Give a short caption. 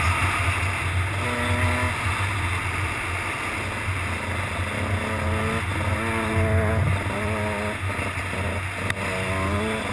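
Kawasaki motocross bike engine under way on a dirt trail, its pitch rising and falling again and again as the throttle opens and closes. Low wind rumble sits under it on the helmet-mounted microphone.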